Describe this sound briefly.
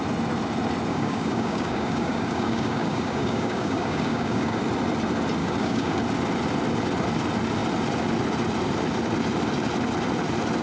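New Holland TX67 combine harvester running while harvesting barley, the engine and the threshing and cutting machinery making a loud, steady mechanical din.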